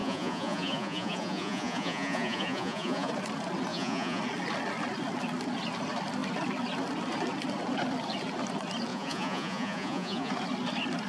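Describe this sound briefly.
Light rain pattering steadily on shallow water, with many small drip and splash ticks and faint bird calls now and then.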